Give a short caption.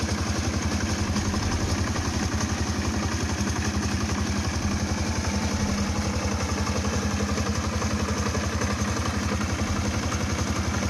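Small single-cylinder diesel engine driving an irrigation water pump, running steadily with a fast even chugging, over the rush of water gushing from the pump's outlet pipe.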